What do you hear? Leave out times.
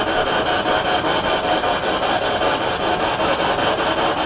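Spirit box, a radio that scans through stations, sweeping without a break: a steady hiss of radio static with a slightly choppy flutter.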